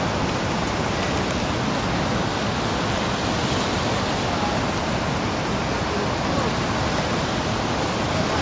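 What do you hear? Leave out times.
Rushing water of white-water river rapids.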